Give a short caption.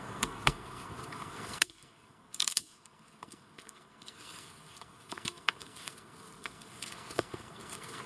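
A hatchet striking and cutting into a thin stick resting on a log: irregular sharp knocks with quieter scraping between.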